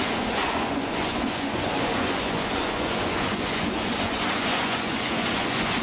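New York City subway car running on the tracks, heard from inside the car: a steady rumble and rattle with faint clacks now and then.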